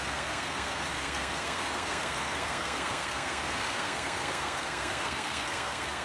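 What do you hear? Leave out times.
Steady rain falling: a dense, even hiss with faint scattered drop ticks, gradually getting a little louder.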